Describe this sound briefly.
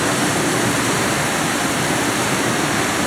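Small decorative waterfall running: a steady rush of falling water.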